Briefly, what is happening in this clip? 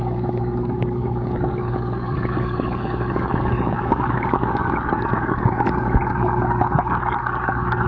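Aquarium pump humming steadily with water bubbling and churning in the tank.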